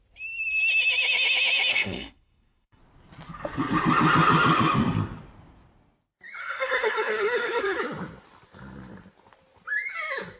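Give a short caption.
Mustang (feral horse) whinnying: three long neighs with a quavering pitch.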